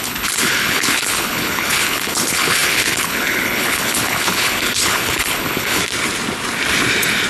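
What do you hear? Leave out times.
Footsteps crunching through dry leaf litter and pine needles, with irregular crackles and twig snaps.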